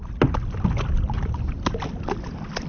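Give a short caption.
Choppy water splashing and slapping against the plastic hull of a Lifetime Tamarack Angler 100 fishing kayak, with a string of irregular small splashes and knocks.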